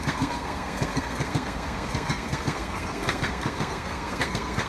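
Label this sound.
diesel train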